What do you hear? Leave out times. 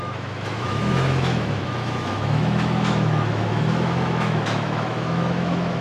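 Isuzu gas delivery truck backing up.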